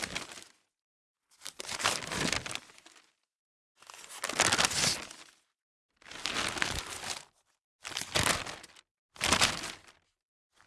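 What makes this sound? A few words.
newspaper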